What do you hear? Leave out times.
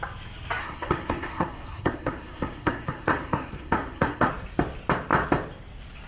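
Kitchen knife chopping garlic on a cutting board.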